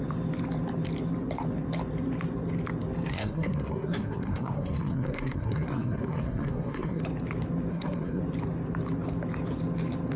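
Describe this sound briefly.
Shepherd-mix dog gnawing and chewing a hard "everlasting" chew treat, with wet chewing and scattered crunches and clicks of teeth on the treat.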